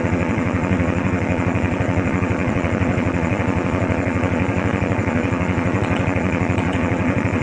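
A steady, low-level background hum with a fast, even flutter, like a small motor or fan running, and no other events.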